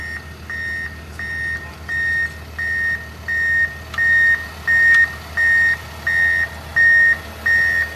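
A heavy machine's backup alarm beeping steadily at about two beeps a second, one high tone, louder from about halfway on. Under it runs the low steady hum of a diesel engine.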